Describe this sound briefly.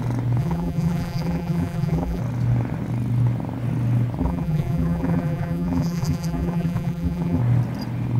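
Kitten purring steadily while being stroked under the chin.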